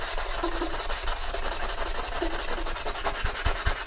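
Sanding-grit sponge scrubbed rapidly back and forth over a wet plastic Amiga 1200 case part, wet sanding to strip the paint off. A few low knocks come in the second half.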